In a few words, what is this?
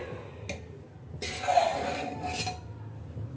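spoon stirring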